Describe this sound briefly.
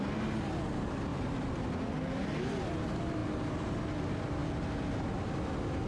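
BRP Rotax 900 ACE Turbo snowmobile engine, a turbocharged three-cylinder four-stroke, running under way. Its pitch rises and falls with the throttle.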